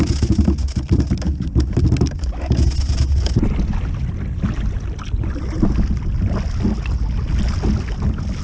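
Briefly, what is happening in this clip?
Wind rumbling on the microphone and small waves slapping against a kayak, with a few short knocks from handling the fishing rod and reel.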